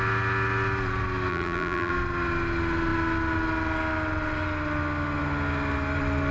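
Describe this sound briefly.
Motorcycle engine running at speed, its pitch rising and falling with the throttle.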